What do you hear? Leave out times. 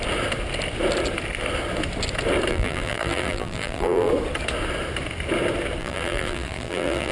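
Mountain bike rolling down a dirt singletrack: tyres crunching over dirt and stones.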